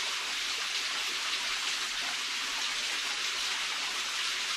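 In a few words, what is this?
water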